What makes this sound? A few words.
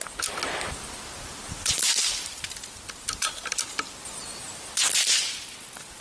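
rifle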